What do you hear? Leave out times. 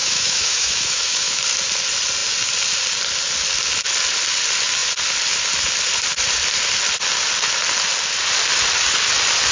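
Impala neck pieces and bacon sizzling on onions, celery and mushrooms in a hot cast iron potjie pot.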